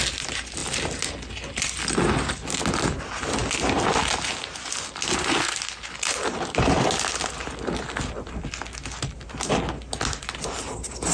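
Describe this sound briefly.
Blocks of Ader gym chalk snapping and crumbling as they are crushed by hand: a dense run of sharp cracks and dry, gritty crunching, with a few loud snaps among them. The blocks are uneven in hardness, some of them hard.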